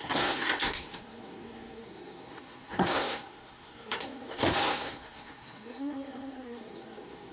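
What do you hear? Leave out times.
A cat yowling in three drawn-out, wavering calls, the last one long and falling, with four sharp hisses between them: a cat warning off a dog.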